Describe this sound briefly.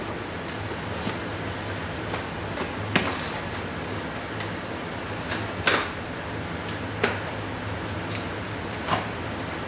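Cardboard motherboard retail box being handled and opened: scattered light knocks, taps and rustles of the box, its flap and inner packaging.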